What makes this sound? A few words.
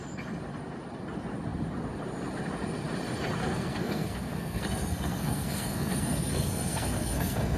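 subway train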